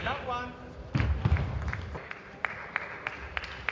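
Table tennis ball clicking against the bats and table in a rally, about three sharp hits a second. A short voice cry near the start.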